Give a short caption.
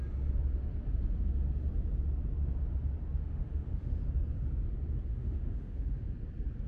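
Steady low rumble of outdoor waterfront ambience: wind buffeting the microphone, mixed with engine noise from passing ferries and traffic.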